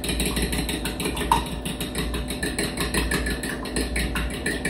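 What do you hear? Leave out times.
Eggs being beaten in a bowl with a fork.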